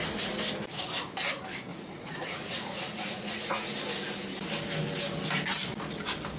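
Steel plastering trowel scraping and smoothing wet cement mortar on a concrete surface, in short irregular strokes with occasional light clicks of metal.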